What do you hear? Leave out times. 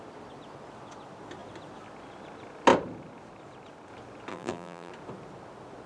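Hand tools knocking and clinking on car parts during work on a front wheel and suspension.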